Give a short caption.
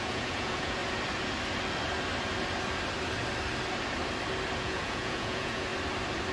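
Steady whirring rush of cooling fans in a rack of network equipment, with a faint steady hum and thin whine running through it.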